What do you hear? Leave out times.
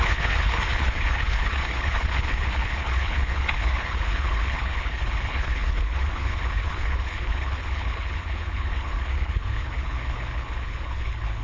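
Honda car moving along the drag strip, heard through a side-mounted camera: steady wind rush and road noise over the engine, with a heavy low rumble.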